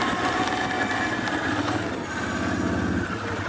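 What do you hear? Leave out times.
ATV engine running as the machine drives over rough desert dirt and rock.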